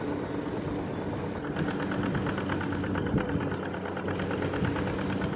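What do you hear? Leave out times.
Single-cylinder diesel engine of a two-wheel walking tractor running steadily as it drags iron cage wheels and a harrow through paddy mud.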